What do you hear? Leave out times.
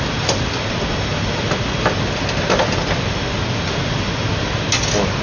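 Scattered sharp metallic clicks and taps of an 11/32 nut driver working nuts off a steel recloser control panel, over a steady background hum.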